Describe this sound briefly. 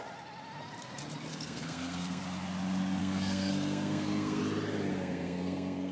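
Traxxas Stampede VXL RC monster truck's brushless electric motor whining, its pitch rising and falling again and again with the throttle.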